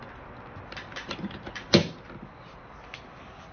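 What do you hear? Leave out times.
J1772 charging connector worked into a Fiat 500e's charge port.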